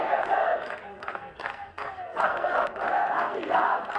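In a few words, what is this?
crowd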